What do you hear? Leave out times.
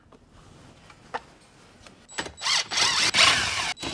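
Plastic zip ties being pulled tight around a wiring harness.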